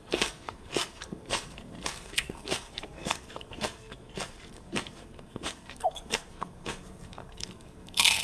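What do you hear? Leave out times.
A person's repeated wet kissing and nibbling smacks on a dog's cheek.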